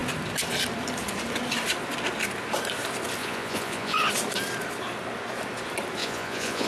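Kittens scrambling in and out of a cardboard box, their claws making irregular scratchy clicks and scrapes on the cardboard. A short, high kitten mew comes about three and a half seconds in.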